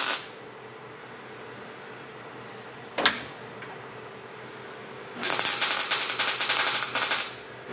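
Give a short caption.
Welding arc crackling as roll-cage tubing is welded overhead to the car's roof and A-pillar.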